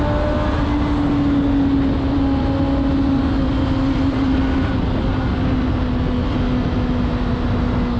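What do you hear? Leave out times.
Kawasaki Ninja ZX-6R inline-four engine running at a steady cruise under a heavy rush of wind noise.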